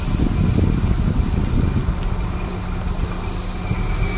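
Car driving on a muddy dirt road, heard from outside beside the front wheel: a steady engine hum with tyre and road noise.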